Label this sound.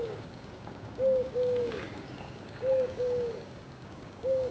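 dove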